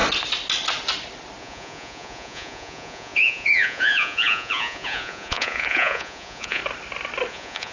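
Three-week-old chihuahua puppies squeaking and whimpering as they play, a quick run of high squeaks that fall in pitch about three and a half seconds in and a few fainter ones later, with light scattered clicks.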